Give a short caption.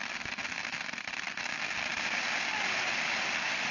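Ground fireworks fountain spraying sparks with a steady, loud hiss.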